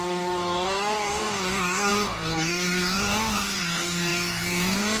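HPI Baja 5B's 29cc two-stroke petrol engine running loud at high revs, its pitch rising and falling as the throttle is worked on and off.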